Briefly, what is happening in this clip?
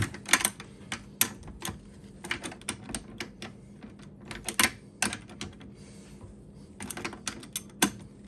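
Socket ratchet clicking in quick, irregular runs of strokes as the nut on a suspension arm link is turned, with occasional metallic clinks of the tools.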